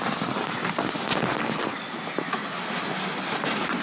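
Snow crunching and the plastic scoop of a Garant snow sleigh scraping as it is slid and jerked to tip out its load of snow. A run of crisp crackles is densest about one and a half seconds in, with a sharp click near the end.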